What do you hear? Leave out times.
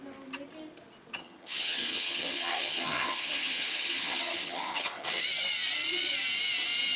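Lego Mindstorms robot's electric motors and plastic gears whirring steadily as it drives across the table.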